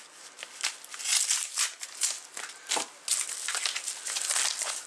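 Paper mailing envelope being slit open with a folding knife, then a plastic bag crinkling as it is pulled out and handled: a quick run of irregular crackles, rips and rustles.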